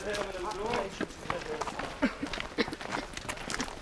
Crete, Lefka Ori, Samaria Gorge - hikers
hikers going down the trail.